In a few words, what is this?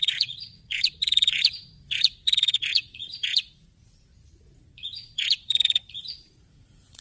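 songbird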